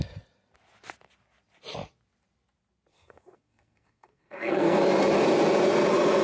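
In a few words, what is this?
vacuum cleaner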